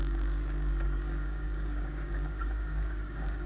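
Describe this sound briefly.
Motorboat engine running steadily under way while towing a tube, with the wake's water rushing behind.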